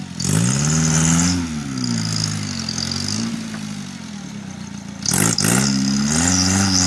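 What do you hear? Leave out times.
Tube-chassis rock crawler's engine revving up and down over and over as it climbs over boulders and tree roots under load.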